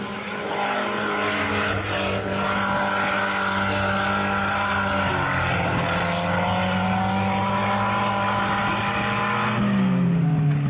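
Mud-drag vehicle's engine held at high, steady revs under load, then falling in pitch near the end as the throttle comes off.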